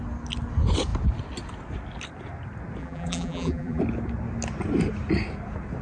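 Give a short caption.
A person chewing and biting stewed beef and bread close to the microphone, with a few sharp clicks of a fork against the bowl.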